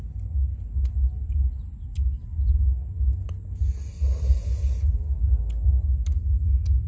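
Wind buffeting the microphone, a low rumble that rises and falls in gusts, with scattered small clicks and a brief hiss about three and a half seconds in.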